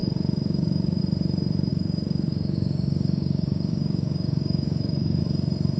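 Low, steady rumble of a small boat's engine running, unchanging throughout, with a thin steady high-pitched insect buzz above it.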